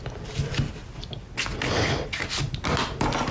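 Scored cardstock being folded and pressed flat by hand: soft, intermittent paper rustling and sliding, with a sharper crackle about two and a half seconds in.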